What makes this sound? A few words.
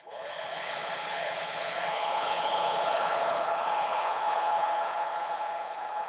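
hair dryer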